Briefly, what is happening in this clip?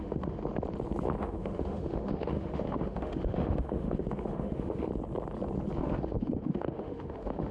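Dishwasher wash cycle heard from inside the tub: spray-arm jets of water splashing and drumming steadily against the dishes, racks and camera, a dense, dull, mostly low-pitched wash of splashing.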